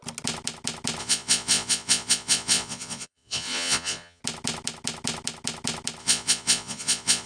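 Manual typewriter keys striking in quick succession, about six or seven a second, with a short break about three and a half seconds in that holds a brief rasping sound before the typing resumes.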